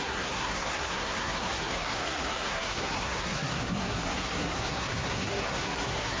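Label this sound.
rain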